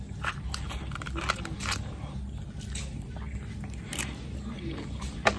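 A man biting into and chewing a ripe cashew apple close to the microphone: scattered short wet clicks and smacks of the juicy fruit, with one sharper click near the end.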